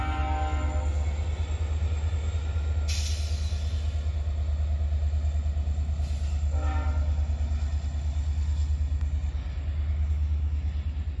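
VIA Rail EMD F40PH diesel locomotive pulling away with its horn sounding. The first blast ends about half a second in and a second short blast comes about halfway through, over a steady low rumble.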